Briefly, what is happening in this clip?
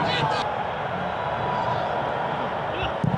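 Pitch-side sound of a football match in an empty stadium: players' faint shouts and calls, with a few thuds of the ball being kicked, over a steady background hum.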